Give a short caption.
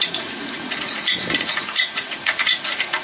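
Quick metal clicks, clinks and scrapes of rusted steel brackets and an open-end wrench being worked on their bolts.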